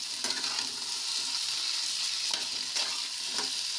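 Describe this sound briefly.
Diced raw potatoes and pointed gourd sizzling in hot oil in a kadhai, with a steel spatula scraping against the pan as they are stirred.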